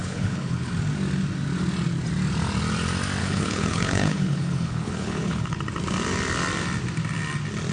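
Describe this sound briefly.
Small 70cc four-stroke dirt bike engine (Baja Dirt Runner) running as it rides the track, revving up and easing off several times, inside a large steel-framed indoor arena.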